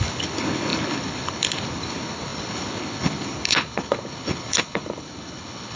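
Spring-loaded missile launcher on a Transformers Generations Voyager Springer action figure firing twice, a second apart, about three and a half seconds in: two sharp plastic snaps, each followed by a few lighter clicks. Faint rustle of hands handling the plastic toy before the shots.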